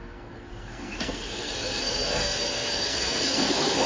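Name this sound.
vacuum cleaner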